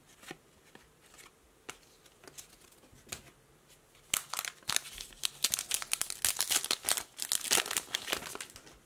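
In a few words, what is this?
card pack wrapper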